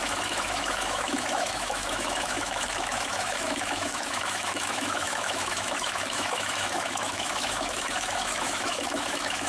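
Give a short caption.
Kelkay Walnut Cascade water feature running: water trickling and splashing steadily down its tiered basins into the pool.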